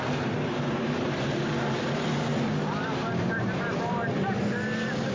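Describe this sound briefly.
Several dirt-track stock cars racing around the oval, their engines running hard, with pitch rising and falling as cars accelerate and pass.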